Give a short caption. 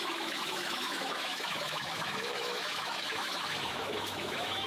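Water pouring steadily from a bamboo pipe into a plastic basin, a continuous splashing rush.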